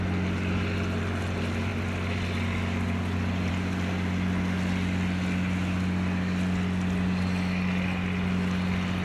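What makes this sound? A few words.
ship engine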